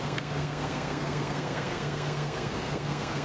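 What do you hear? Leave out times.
Water rushing and churning in a filling canal lock chamber as it surges up through the floor, a steady loud rush. A low hum comes and goes underneath it.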